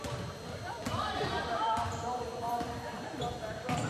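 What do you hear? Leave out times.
Basketball bouncing on a hardwood gym floor as it is dribbled, the bounces echoing in the hall, over indistinct voices of players and spectators.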